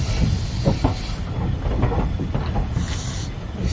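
Small steam locomotive hauling a train, heard from the carriage behind. Steam hisses over the rumble and knocks of the wheels on the track; the hiss drops away about one and a half seconds in and comes back near the end.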